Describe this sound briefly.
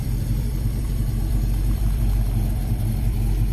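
1986 Chevrolet C-10's 383ci V8 idling steadily, a low, even running sound with no revving.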